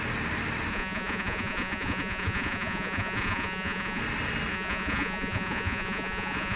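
Fire engine running steadily at a building fire: a constant low hum under an even rushing noise.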